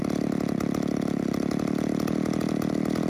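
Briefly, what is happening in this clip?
McCulloch Pro Mac 650 two-stroke chainsaw idling steadily, its engine speed drifting slowly up and down.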